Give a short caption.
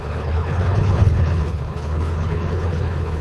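1996 Ford F-250's 7.3-litre Power Stroke turbo diesel V8 running as the truck is driven slowly, heard from inside the cab.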